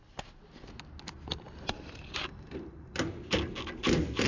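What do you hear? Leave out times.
Screwdriver working at a screw in a mini-split unit's housing: irregular metal clicks and scrapes.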